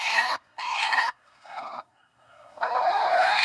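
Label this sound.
chicken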